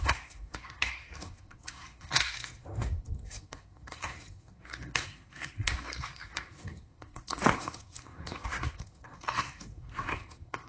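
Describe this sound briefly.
Soft modelling clay being pressed and peeled out of a clear plastic compartment tray, with irregular crackling and clicking from the plastic and squishing from the clay.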